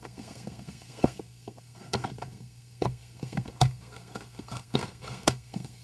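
Fingers tapping and scraping on a cardboard trading-card box as it is handled: a scattered series of light taps and scratches, over a faint steady low hum.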